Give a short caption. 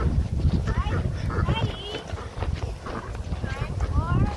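Silver Appleyard ducks quacking and chattering as the flock moves.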